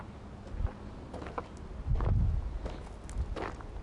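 Footsteps and camera-handling noise: scattered light clicks and a few soft thuds, the heaviest about halfway through. The engine is not running.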